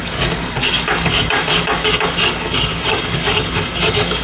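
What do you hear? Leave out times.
Hex key (Allen wrench) turning a stainless screw out of a metal access panel.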